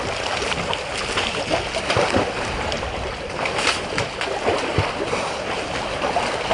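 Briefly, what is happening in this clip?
Water sloshing and splashing as African elephants bathe in a waterhole, one rolling on its side in the shallows, with now and then a sharper splash.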